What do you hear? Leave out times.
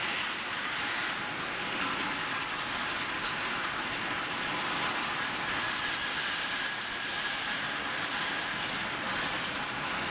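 Steady industrial din of a running angle-steel section rolling mill, its cooling bed and conveyors moving hot steel bars, with faint steady whines over the noise.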